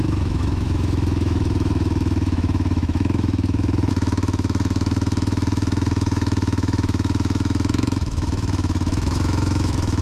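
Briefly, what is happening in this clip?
Big-bored Honda 400EX quad's single-cylinder four-stroke engine running steadily under way.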